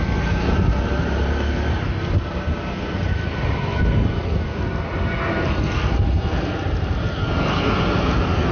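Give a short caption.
Engine of a slow-moving vehicle running steadily, its pitch drifting slowly up and down, with heavy wind rumble on the microphone.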